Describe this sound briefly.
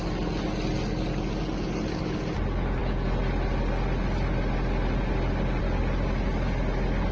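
A tour boat's engine running steadily, heard from on board.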